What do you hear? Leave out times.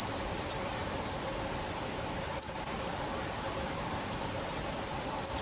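Fairy flycatcher singing.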